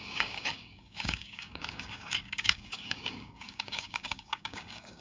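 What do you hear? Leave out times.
A small cardboard product box being worked open by hand to pull out an eyeliner that is stuck inside: faint, scattered rustling, scraping and crinkling with a few small clicks.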